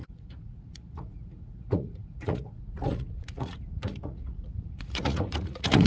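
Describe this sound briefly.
Low wind rumble on the microphone, with scattered knocks, thumps and scrapes as a catfish and gear are handled in a small aluminum jon boat.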